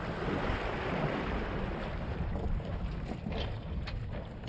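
Wind buffeting the microphone over the rush of water along the hull of a small sailboat under sail, with a few short sharp sounds near the end.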